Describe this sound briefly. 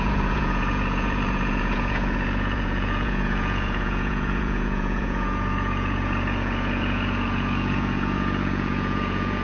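Kubota L2501 compact tractor's three-cylinder diesel engine running steadily as the tractor grades dirt with its front loader.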